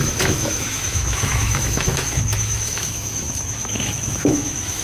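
Board duster wiping a whiteboard in faint rubbing strokes, with one sharper knock about four and a half seconds in.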